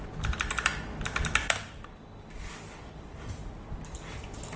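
Typing on an E-Dra EK368W wireless 60% mechanical keyboard with PBT XDA-profile keycaps. Quick runs of key clicks for about two seconds give way to a few scattered keystrokes, and fast typing starts again near the end.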